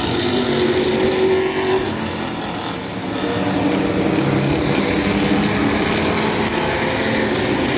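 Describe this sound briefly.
A field of vintage stock cars, V8 and inline-six engines, racing around a short oval. Several engines overlap, rising and falling in pitch as the cars go by.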